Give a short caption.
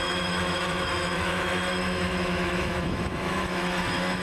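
DJI Phantom quadcopter's four electric motors and propellers buzzing steadily, heard up close through the camera mounted on the drone.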